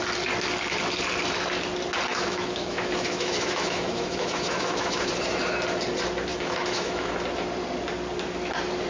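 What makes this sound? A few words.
liquid pouring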